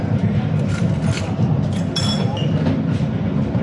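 Ceramic cups and saucers clinking a few times, each with a short ringing tone, over a steady low hum of café machinery.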